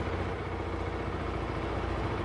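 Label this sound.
motorcycle engine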